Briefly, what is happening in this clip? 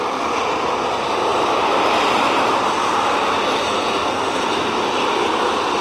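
Military jet flying low overhead.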